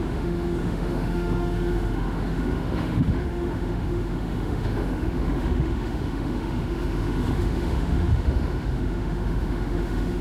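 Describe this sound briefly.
Diesel engine of a grapple truck running steadily to power its hydraulic knuckle-boom loader as it picks up logs. Occasional knocks of wood and metal come through.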